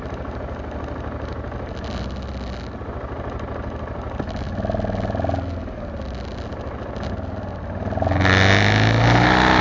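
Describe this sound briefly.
BMW G650GS single-cylinder motorcycle engine running steadily and loudly at road speed.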